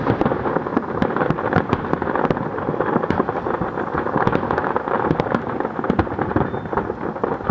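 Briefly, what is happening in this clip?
Fireworks display.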